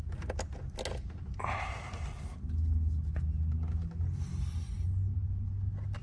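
Long needle-nose pliers and hands working a rubber hose onto a PCV fitting in an engine bay: scattered clicks and taps of metal, with a sharp click about a second in and two short rustling scrapes, over a steady low hum.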